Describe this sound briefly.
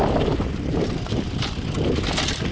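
Wind rushing over the microphone and rumbling noise from a rider going fast down a steep trail, with a few sharp clicks or rattles scattered through.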